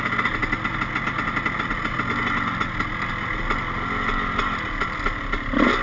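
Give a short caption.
Honda CR125 two-stroke dirt bike engine, heard from the bike itself while riding a rough trail.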